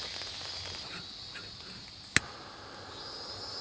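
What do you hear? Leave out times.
Steady outdoor chorus of insects chirping high-pitched.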